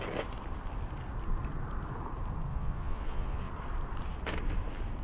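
Wind rumbling on the microphone across open lake ice, with a few sharp knocks.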